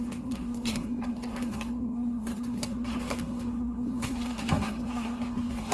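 Fried chicken pieces being handled and set down on a wooden board: a few soft knocks and rustles over a steady low hum.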